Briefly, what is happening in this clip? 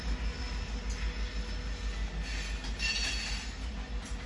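Freight train of gondola cars loaded with rock rolling past.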